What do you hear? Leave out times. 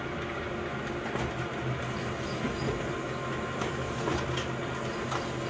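Multifunction colour photocopier at work: a few short touchscreen beeps and clicks.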